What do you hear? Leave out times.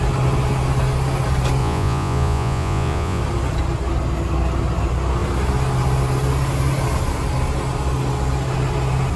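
Steady drone of a forage harvester chopping maize.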